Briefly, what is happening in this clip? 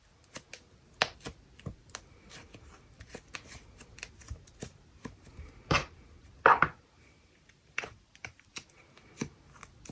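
Soft slime being squeezed, pulled apart and pressed by hand, giving scattered short sticky crackles and squishes, with a few clicks from plastic slime tubs being handled.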